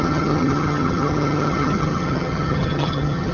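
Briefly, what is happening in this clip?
Piper M600's Pratt & Whitney PT6A turboprop engine and propeller droning steadily, heard inside the cockpit through touchdown and the landing rollout.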